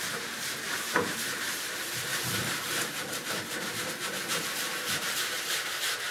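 Stiff-bristled scrub brush scrubbing a soapy painted tray in quick back-and-forth strokes, a steady bristly rasp, with one sharper click about a second in.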